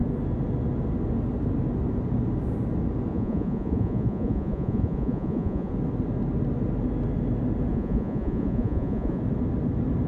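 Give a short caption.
Airbus A319 cabin noise on descent: a steady rush of jet engine and airflow, with an even hum under it.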